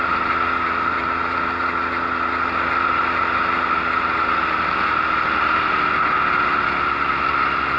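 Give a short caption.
Street motorcycle engine running on a climbing mountain road, its note rising, breaking off and rising again several times with the throttle and gear changes, over a steady hiss of wind and road noise.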